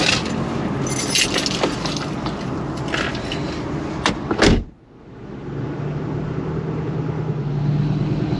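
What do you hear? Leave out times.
Clicks and rattles of a Jeep door being handled.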